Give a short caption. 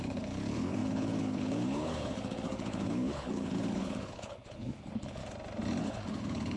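Dirt bike engine running hard, its revs rising and falling over and over as it picks its way up a rocky trail.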